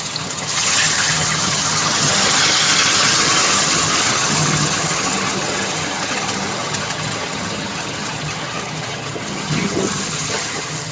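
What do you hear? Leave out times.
Water poured into a hot pan of fried rohu fish and potatoes in oil.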